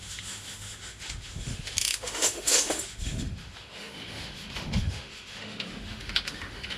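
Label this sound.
ratchet wrench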